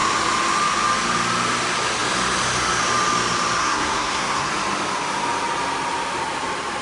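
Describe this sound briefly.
Audi A5 3.0 TDI V6 diesel (CCWA) under a full-load pull on a rolling-road dyno: a loud steady rush with a whine that slowly climbs in pitch as the revs rise.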